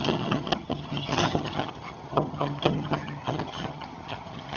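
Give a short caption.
Plastic kiddie pool knocking and scraping over the ground as a Labrador shoves it along with its nose and paws.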